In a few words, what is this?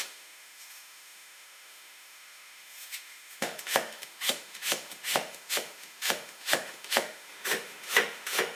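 knife chopping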